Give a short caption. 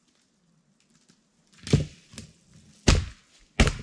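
Hatchet chopping firewood.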